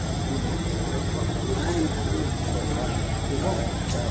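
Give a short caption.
Insects keeping up a steady, high-pitched drone, with faint voices of people some way off.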